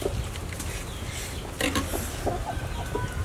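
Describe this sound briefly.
Chickens clucking in the background, with scattered light clicks.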